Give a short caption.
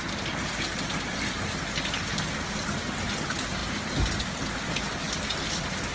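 Hard rain falling steadily, a dense hiss sprinkled with many sharp drop hits as water drips off a tiled roof edge onto a metal awning.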